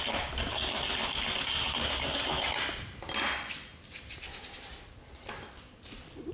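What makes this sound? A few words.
metal scratching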